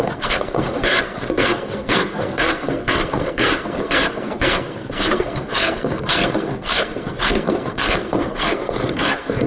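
Metal plough plane cutting a groove along the edge of a wooden rail, in quick short strokes of about three a second, each a brief scraping swish as the iron lifts a shaving. It is cutting with the grain, leaving crisp groove edges.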